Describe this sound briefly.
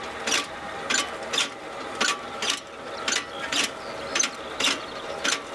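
FarmDroid FD20 field robot working its way along the rows.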